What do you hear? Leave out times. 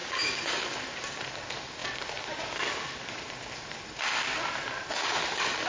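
Badminton racket strikes on a shuttlecock during a rally.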